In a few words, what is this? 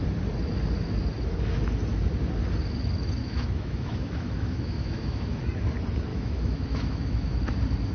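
insect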